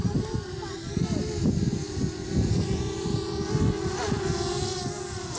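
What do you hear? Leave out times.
Small Eachine Blade FPV racing quadcopter's motors and propellers whining steadily with slight wobbles in pitch as it flies.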